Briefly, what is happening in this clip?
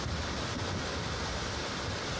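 Consumer firework fountains, Cutting Edge's Forget-Me-Not among them, spraying sparks with a continuous hiss and scattered small crackles.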